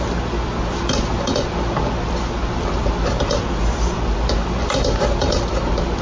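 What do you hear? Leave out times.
A spoon clinking and scraping against a stainless steel bowl while stirring chocolate and butter melting over a pot of hot water. The light clinks come irregularly, a few at a time.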